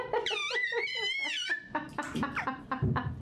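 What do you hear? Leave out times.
A baby babbling in quick repeated syllables.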